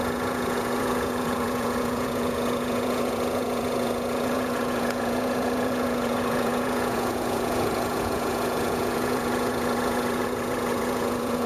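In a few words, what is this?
car engine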